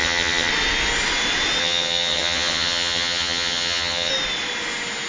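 Hosome 22.2-volt cordless vacuum's motor running with a steady whine. It rises in pitch about two seconds in as it is switched to maximum suction, then drops back about four seconds in to the lower minimum-suction setting.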